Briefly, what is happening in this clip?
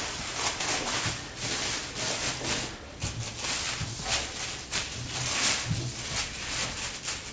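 Thin plastic trash bags crinkling and rustling as they are handled and smoothed.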